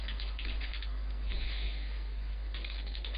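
Typing on a computer keyboard: two quick runs of keystrokes with a pause between them, and a short soft hiss about halfway through.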